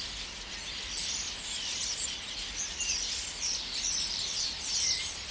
Památník Boženy Němcové, Slovanský ostrov, Praha, Czechia - Spring gathering of starlings
Evening suddently arrived flogs of starlings to Prague. Recorded with Zoom H2N.
sonicity.cz